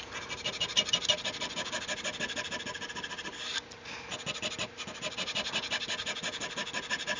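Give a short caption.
Checkering file rasping over a wooden 1911 grip panel in quick repeated back-and-forth strokes.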